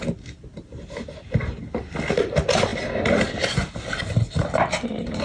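Irregular rustling, clicks and small knocks from cards and their packaging being handled.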